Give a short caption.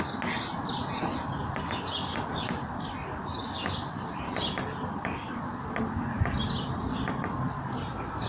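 Sparrows chirping over and over, with many sharp taps scattered among the chirps.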